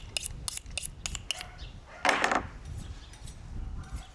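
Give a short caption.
A large knife scraped along a steel honing rod: first a rapid run of strokes.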